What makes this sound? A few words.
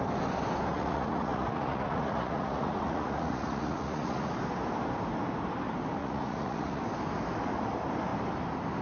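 jet airliner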